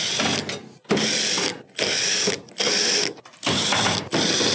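Cordless drill/driver backing Phillips screws out of a range's sheet-metal rear panel. It runs in a series of short bursts, each under a second, with brief gaps between them.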